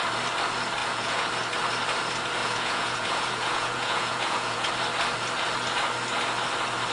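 Vertical milling machine running, its end mill cutting steadily along the inside wall of a pocket in cast aluminium jig plate at a slow feed. A steady motor hum under the even hiss of the cut.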